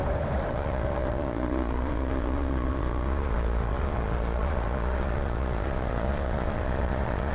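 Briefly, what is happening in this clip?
Steady running noise of a road vehicle on the move, with a constant hum.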